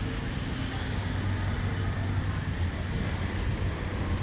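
Steady heavy rain hissing over the low rumble of street traffic.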